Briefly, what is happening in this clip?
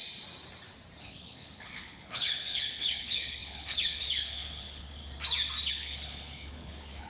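Yellow-faced parrots (Poicephalus flavifrons) calling.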